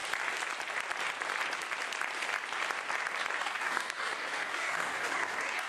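Audience applauding: a dense, steady clapping of many hands.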